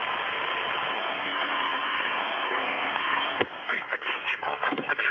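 Static hiss of an open radio voice channel with a faint steady tone, cutting off with a click about three and a half seconds in. Faint radio speech follows.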